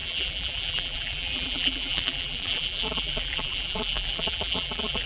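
Vegetables sizzling in a frying pan over campfire coals: a steady hiss, with small irregular crackles and pops from about three seconds in.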